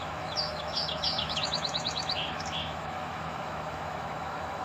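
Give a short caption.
House finch singing.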